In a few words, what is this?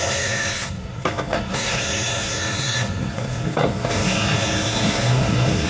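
cordless drill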